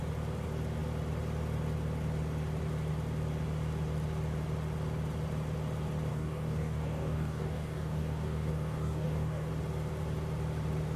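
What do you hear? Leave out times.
A single-engine piston airplane's engine and propeller running at a steady power setting, a constant low drone heard inside the cockpit.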